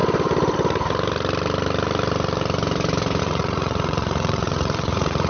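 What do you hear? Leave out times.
Small engine of a motorbike-style bicycle running steadily under way.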